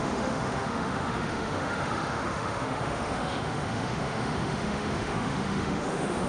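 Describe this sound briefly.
Road traffic: cars driving past with a steady engine and tyre noise.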